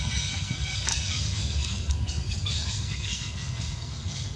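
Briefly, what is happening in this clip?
Baby macaque giving repeated short, high-pitched squeals in bursts, over a steady low rumble.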